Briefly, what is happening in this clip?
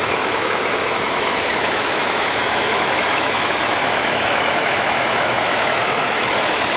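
Steady hum of road traffic, with cars idling and moving slowly.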